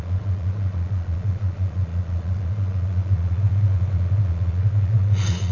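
Steady low mechanical hum with a fast, even throb. A short crinkle of vinyl being handled comes near the end.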